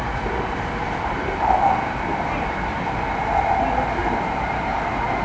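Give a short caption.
Train running at speed, heard from inside the carriage: a steady rumble with a faint thin whine over it.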